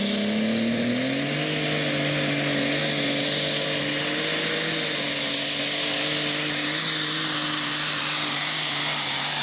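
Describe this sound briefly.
Turbocharged super stock pulling tractor engine running flat out under load.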